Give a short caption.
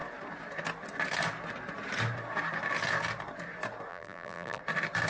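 Glass marbles rolling around the inside of clear plastic funnel bowls of a marble run, a continuous rolling rumble with a ringing tone.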